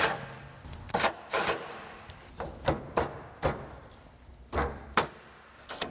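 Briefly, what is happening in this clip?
Scattered sharp clicks, taps and knocks, about fifteen spread over the stretch: a cordless drill and metal brackets being handled and set against a truck's radiator support.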